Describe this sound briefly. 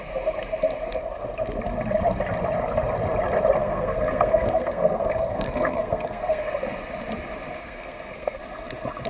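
Underwater scuba breathing.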